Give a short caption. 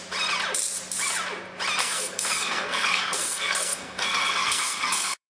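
Wagner ProSpray 3.21 airless paint sprayer running.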